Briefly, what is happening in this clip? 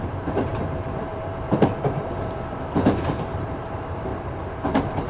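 Kintetsu 1000 series electric commuter train running between stations, heard on board.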